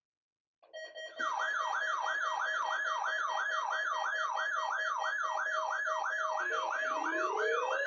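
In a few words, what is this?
weather radio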